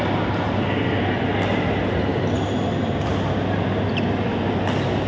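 Steady rumbling hum of a large badminton hall with its fans running. A few faint, sharp racket-on-shuttle clicks from the courts sound through it, and one brief high squeak comes near the end.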